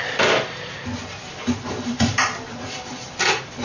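Rubber bathtub drain gaskets being handled over the tub drain: a few light, scattered knocks and rubs of fingers and rubber against the tub and drain fitting, with one short, sharper noise just under half a second in.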